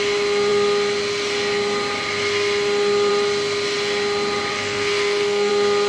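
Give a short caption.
Solid carbide end mill on a CNC mill side-milling 1045 steel at 6100 RPM, a steady pitched cutting whine over coolant and chip hiss that swells and fades in a regular pulse as the tool circles the bore.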